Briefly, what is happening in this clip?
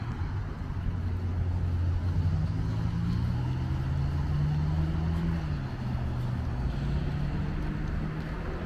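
A motor vehicle passing on the road.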